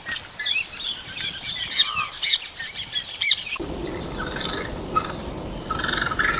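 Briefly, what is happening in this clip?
Wild birds calling.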